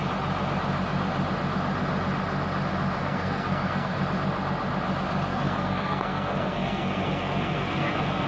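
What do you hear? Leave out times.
Engine of a crawler pile-driving rig running steadily, an even drone.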